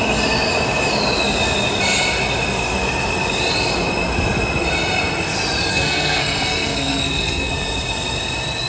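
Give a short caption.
R211A subway train running along the platform, its wheels squealing in repeated high rising-and-falling sweeps over a steady high whine and a rolling rumble. A low hum slowly drops in pitch.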